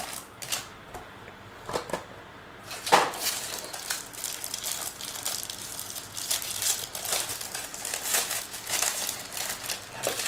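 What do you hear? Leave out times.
Bowman Chrome hobby box opened with a few light clicks and rustles of cardboard.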